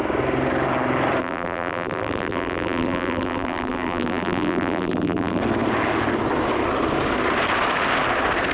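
Swiss Air Force Super Puma-family twin-turbine helicopter flying low overhead, its main rotor beating rapidly over the steady noise of its turbines. The level holds steady, sags slightly near the end, then jumps back up as it banks away.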